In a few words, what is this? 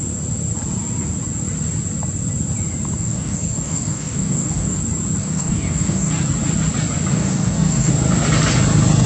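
engine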